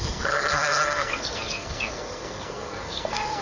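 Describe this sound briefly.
Rural ambience of small birds chirping.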